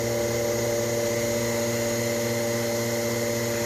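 Steady, faint low electrical hum that stays unchanged throughout.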